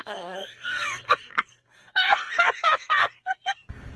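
A person laughing hard in high-pitched, uneven bursts, ending in a few short 'ha' bursts. Near the end it cuts to a faint low room hum.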